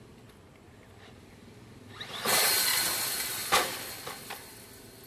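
Electric RC monster truck crashing at a wire-mesh fence: a sudden loud clattering rattle about two seconds in that dies away over a couple of seconds, a sharp bang partway through, and a few lighter knocks as the truck tumbles.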